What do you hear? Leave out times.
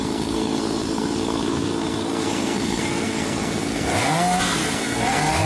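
Two-stroke chainsaw cutting in a tree, revved in short bursts that each rise in pitch and drop back to idle.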